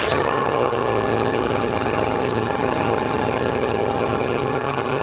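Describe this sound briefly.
Raider Model 50 outboard motor idling steadily just after starting, on its test run after carburetor cleaning and reassembly.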